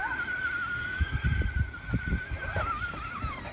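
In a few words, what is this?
RC car motor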